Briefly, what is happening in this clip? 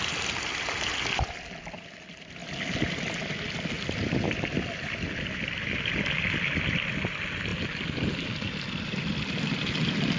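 Shallow stream trickling over stones, heard at the surface.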